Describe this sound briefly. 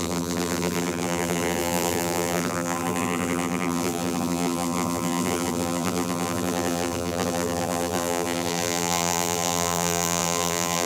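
Steady drone of a Cessna 182T's six-cylinder Lycoming engine and propeller in flight, heard from inside the cabin.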